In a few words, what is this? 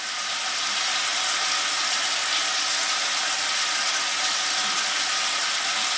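water tap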